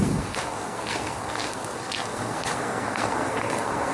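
Footsteps walking at a steady pace on a dirt and gravel path, faint, about two steps a second. A brief low falling sound comes just after the start and is the loudest moment.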